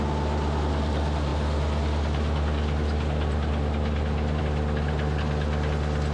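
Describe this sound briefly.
Silo blower and forage wagon running steadily while the wagon's cross auger feeds chopped corn silage into the blower's auger hopper: a loud, even machine hum with faint rapid ticking over it.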